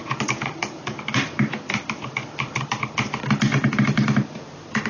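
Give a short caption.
Typing on a Machenike K500F-B81 gasket-mount mechanical keyboard with GR-Ice linear switches and transparent keycaps: a quick, uneven run of key clacks with a few short pauses.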